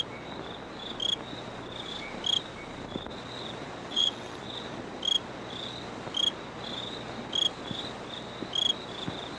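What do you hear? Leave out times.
Crickets chirping.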